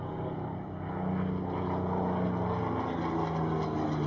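Supermarine Spitfire Mk XVI's Packard Merlin V12 engine running at power in a flypast. It grows louder about a second in, and its pitch drops slightly near the end as the aircraft passes.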